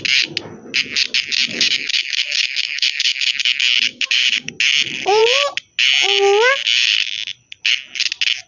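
A male of the large edible insects calling close up: a loud, rapid pulsing buzz in runs with short breaks. A child's brief voice sounds about five to seven seconds in.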